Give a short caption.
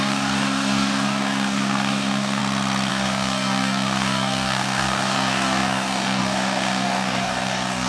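Small Fendt tractor's diesel engine running steadily under load as it drags a weighted tractor-pulling sled, its pitch holding nearly constant with only slight drifts.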